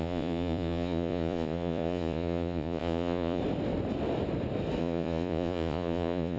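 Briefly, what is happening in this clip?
Can-Am Renegade ATV's V-twin engine running at a steady cruise, its note wavering slightly with the throttle, mixed with wind rush and tyre noise on a dirt road.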